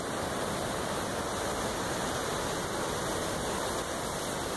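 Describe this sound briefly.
Floodwater pouring over a dam and churning through whitewater rapids below it: a loud, steady roar of rushing water from a river in flood after heavy rain.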